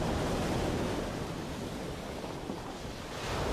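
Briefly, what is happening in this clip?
Ocean surf washing in, rising and falling in slow swells.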